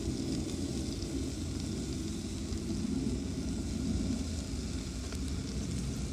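Squirrel meat coated in barbecue sauce sizzling on a hot grill: a steady crackling hiss over a low rumble, cutting off suddenly near the end.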